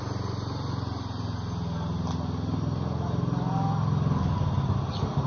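Motorcycle engine running close by, a steady low pulsing that grows louder towards the end.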